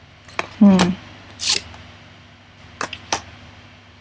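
Oracle cards being drawn from the deck and laid onto the table: a brief papery swish near the middle and two light taps just after three seconds in. A short voiced murmur comes about a second in.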